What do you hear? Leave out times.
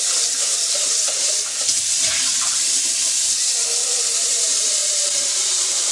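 Kitchen tap running hard into a stainless-steel pot, a tone in the water noise rising as the pot fills.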